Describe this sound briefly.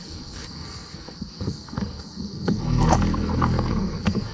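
Steady high-pitched chorus of insects chirring in riverside grass, with scattered clicks and knocks from fishing gear handled on a plastic kayak hull.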